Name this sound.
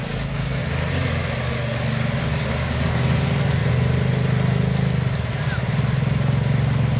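truck engine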